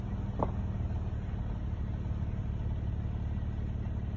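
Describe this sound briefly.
Vehicle engine idling steadily.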